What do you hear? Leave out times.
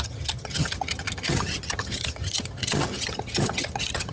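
Small fixed-blade neck knife with a saber grind carving a pine stick: a quiet, irregular run of short scraping slicing and pressure cuts as the steel edge bites into the wood.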